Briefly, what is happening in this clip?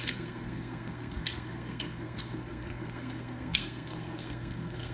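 Mukbang-style close eating: biting and chewing shellfish from a seafood boil held in the hands, with scattered short wet clicks and crackles, over a steady low hum.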